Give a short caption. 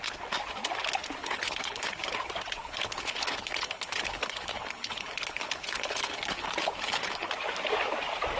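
A thin clear plastic bag crinkling as it is handled and opened. The crackling starts suddenly after a quieter opening and goes on for most of the rest.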